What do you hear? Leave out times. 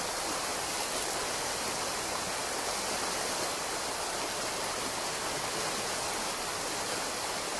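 Shallow forest stream rippling over stones in a steady, even rush of water.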